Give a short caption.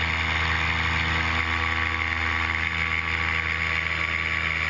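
Paramotor engine and propeller running steadily in powered flight, a loud, even drone.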